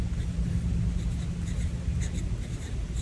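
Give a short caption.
Pen writing on planner paper.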